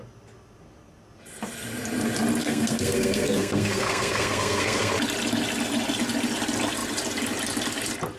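Kitchen tap running, water splashing into a plastic watering can held under the stream. The flow starts about one and a half seconds in and cuts off abruptly near the end.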